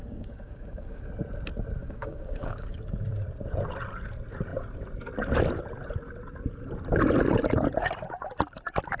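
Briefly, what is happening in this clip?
Water heard through an underwater camera on a spearfishing dive. A low muffled rumble of moving water.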